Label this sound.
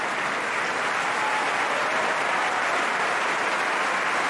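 audience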